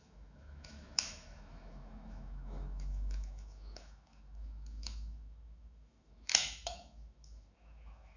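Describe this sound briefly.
Carving knife slicing small cuts into a piece of wooden branch: irregular sharp clicks and snaps as chips come off.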